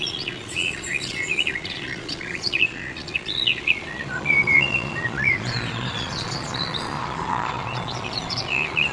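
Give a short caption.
Songbirds chirping and singing.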